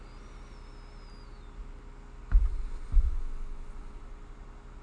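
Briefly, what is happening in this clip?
Steady low electrical hum, broken by dull low thumps.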